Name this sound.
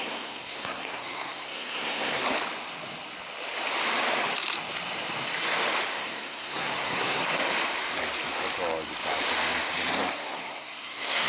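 waves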